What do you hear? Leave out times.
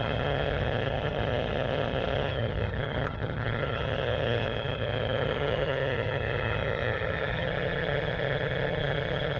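Triumph Speed Triple's three-cylinder engine running hard under way, its revs rising and falling over and over with throttle and gear changes.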